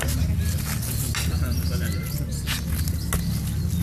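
Iron garden hoe chopping into soil: three sharp strikes, the second, about a third of the way in, the loudest, over a steady low rumble.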